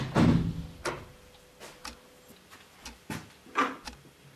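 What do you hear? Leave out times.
Scattered clicks, taps and knocks of handling in a small room.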